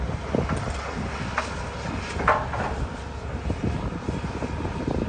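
Wind rumbling on the microphone, with scattered light knocks and clicks over it.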